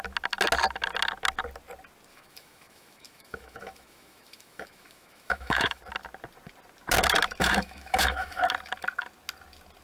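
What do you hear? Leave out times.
Irregular underwater knocks, scrapes and clicks, heard through the camera housing, as a spearfisher's gloved hand and speargun bump and rub against rock while probing a crevice. They come in bunches.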